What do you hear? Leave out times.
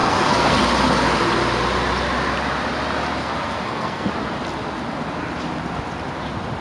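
Street traffic noise.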